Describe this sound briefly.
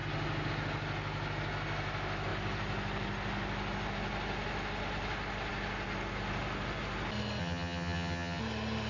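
UTB U651M tractor's diesel engine idling steadily.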